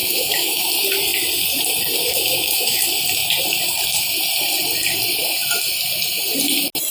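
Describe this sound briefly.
Cabbage fritters deep-frying in hot oil.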